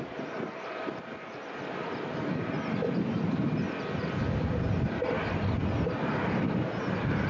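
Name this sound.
jet engine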